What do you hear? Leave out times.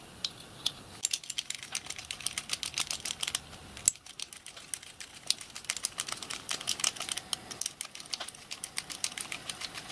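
Rapid light metallic clicking and tapping as small screws are driven into a model steam locomotive's steel crosshead with a small screwdriver, and the parts knock against the bench plate.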